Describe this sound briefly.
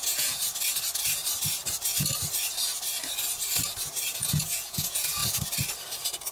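Cotton crochet thread being wound around a plastic tassel maker: faint rubbing and handling noise, with a few light knocks.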